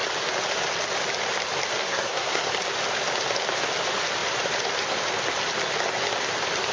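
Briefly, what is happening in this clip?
Large hailstones falling and hitting a paved street and lawns, a dense, steady hiss of countless small impacts.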